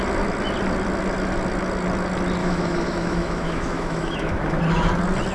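Electric bike on the move: a steady hum from its motor and tyres that sinks a little in pitch as the bike slows, over wind rushing on the microphone.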